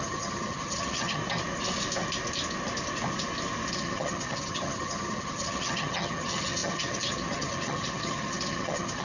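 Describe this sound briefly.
Egg-coated roti frying in a pan with a steady sizzling hiss.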